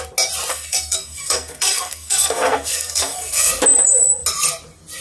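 Perforated metal ladle stirring rice and water in an aluminium pressure cooker, scraping and knocking irregularly against the pot's sides and bottom.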